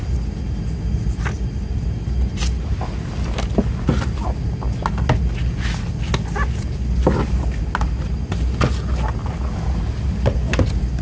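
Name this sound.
handling noise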